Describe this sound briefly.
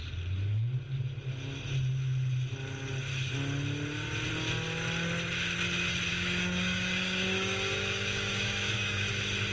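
Honda CRX race car's engine driven hard, heard from the cabin.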